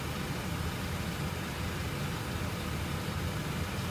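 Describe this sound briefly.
Diesel engines of parked coaches idling: a steady low rumble, left running while the coaches stand still.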